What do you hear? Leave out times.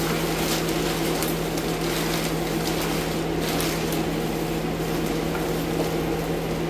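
Steady hum of an air scrubber's fan running.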